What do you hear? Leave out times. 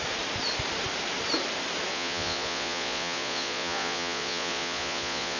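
Summer outdoor nature ambience.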